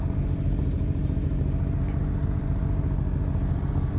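Motorcycle engines idling steadily, a cruiser motorcycle alongside among them, with no revving.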